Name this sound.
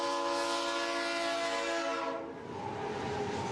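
train horn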